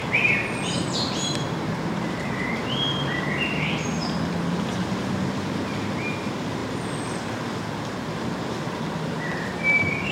Birds singing in the forrest. Cars can be heard in the distance. It has just stopped raining, but it is still dripping a bit.
Recorded standing still using a parabolic microphone.